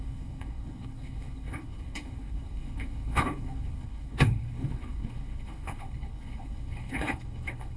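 Scattered clicks and knocks as a driver settles into a bucket seat and handles the harness and cabin controls, over a steady low hum.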